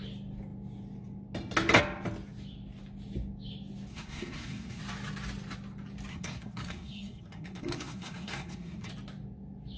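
A stainless steel steamer tier clanking down once onto the steamer pot about one and a half seconds in, ringing briefly, followed by lighter metallic clinks and rattles as foil-covered leche flan molds are set into its perforated tray, over a steady low hum.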